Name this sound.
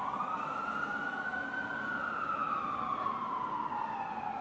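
siren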